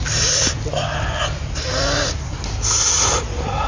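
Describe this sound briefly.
A man blowing on a hot spoonful of fish and eating it: several breathy puffs, with chewing and short hummed mouth sounds between them.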